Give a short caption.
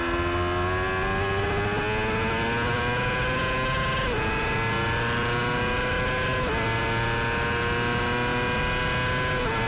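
Racing motorcycle engine on board the bike.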